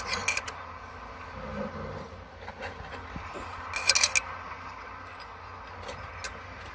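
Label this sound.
hand tools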